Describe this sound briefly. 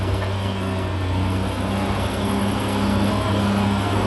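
CAT D6R XL crawler bulldozer's diesel engine running steadily under load while the dozer pushes soil.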